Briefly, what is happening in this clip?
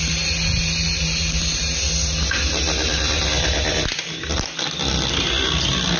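Toy RC mini helicopter's small electric motors and rotor blades whirring as it hovers, pulling up on a toy car tied on a string.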